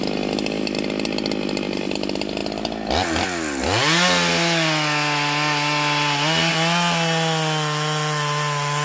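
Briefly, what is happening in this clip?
Large Neo-Tec two-stroke chainsaw cutting through a big log.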